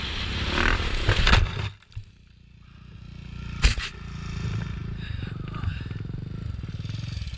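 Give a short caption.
Motocross bike engine running hard, heard from a helmet-mounted camera with wind and rattle.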